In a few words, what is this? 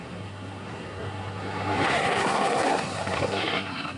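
skateboard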